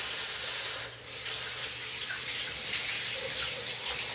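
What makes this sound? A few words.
water faucet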